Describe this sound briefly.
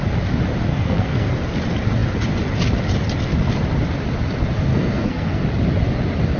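Steady low rumbling noise with no clear pitch.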